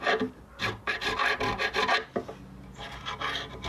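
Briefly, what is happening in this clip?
Abrasive block and metal file scraping back and forth over the metal frets of an acoustic guitar during fret leveling and dressing.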